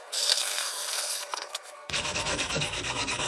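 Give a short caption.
Sandpaper rubbed by hand over a wooden board in repeated strokes with short pauses between them.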